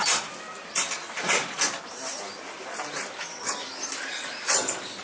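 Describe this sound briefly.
Southern tamandua's claws scraping and tapping on wooden planks as it climbs down from a platform.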